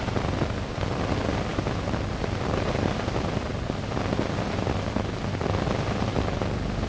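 Steady hiss and low hum of an old film soundtrack, with a few faint crackles.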